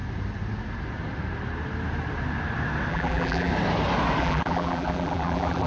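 Road traffic: a passing car's tyre and engine noise swells over a steady low hum, then drops suddenly about two-thirds of the way through.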